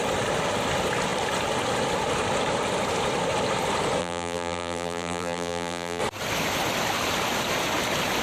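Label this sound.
river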